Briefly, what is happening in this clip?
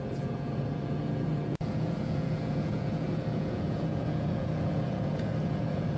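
Comfee air fryer toaster oven running in convection dehydrate mode.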